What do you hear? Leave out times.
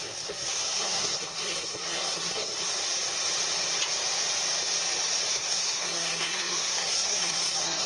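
Ponsse forwarder with a Fiberpac 370 brash baler running: a steady, loud din of diesel engine and hydraulics.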